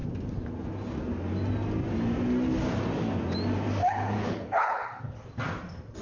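An electric drive motor runs with a steady hum, then a dog barks about four times from about three and a half seconds in.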